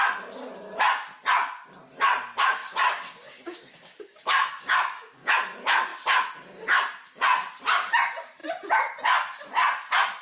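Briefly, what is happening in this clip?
Small dog barking over and over in quick runs of sharp barks with short pauses between, agitated by a toy helicopter.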